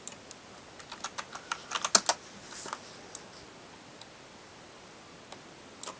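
Light clicks and taps of a computer keyboard and mouse, a scatter of them in the first three and a half seconds and one or two later.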